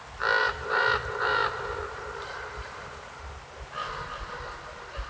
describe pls
Soundscapes > Nature
Redwood Ravens in Canyon with Echos, Wing Flaps, and Rushing water
Ravens and other birds in the Redwoods forest of Humboldt California, recorded with a Tascam field recorder, lightly processed in Reaper using Fab Filter, Izotope RX
serene, redwoods, raven, canyon, natural, birdsong, birds, ambience, calming, ravens, water, field-recording, animals, animal, landscape, beautiful, trees, calm, echo, nature, spring, stream, ambiance, ambient, forest, tree